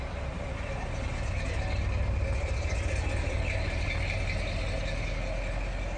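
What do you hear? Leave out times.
Pickup truck loaded with hay bales driving slowly across the covered bridge's wooden plank deck.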